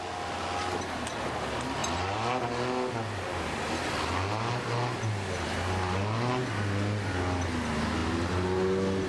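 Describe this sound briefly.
An off-road 4x4's engine revving up and down again and again as it crawls over rough ground.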